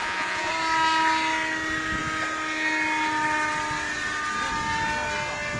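Electric motor of a radio-controlled F-16 model jet flying past: a high whine made of several tones that slide a little lower as it goes by, loudest about a second in.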